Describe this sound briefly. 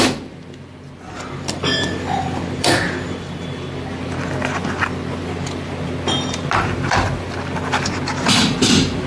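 Scattered sharp clicks and knocks of hard plastic as Schneider miniature circuit breakers are handled and knocked against each other and their cardboard boxes.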